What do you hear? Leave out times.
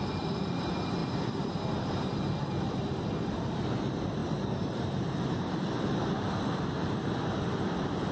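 Siemens LRV4 light rail train braking alongside an underground station platform.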